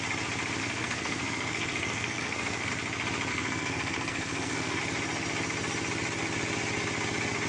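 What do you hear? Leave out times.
Sawmill band saw running steadily as its blade rips lengthwise through a sonokeling (Indian rosewood) log on the feed carriage, an even, unbroken machine sound.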